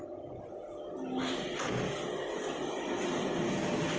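A door being opened: a short rustle, then a single sharp click about two seconds in, followed by a steady hiss of room noise that grows toward the end.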